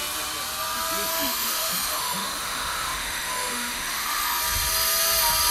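A steady motor drone, like an engine running at a distance, whose pitch sags about three and a half seconds in and comes back up.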